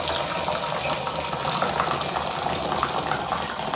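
Water poured in a steady stream from a kettle into a metal cooking pot, stopping at the very end.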